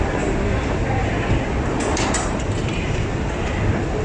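Steady rumbling hum of a London Underground escalator running, mixed with the noise of the station around it, with a few sharp clicks about two seconds in.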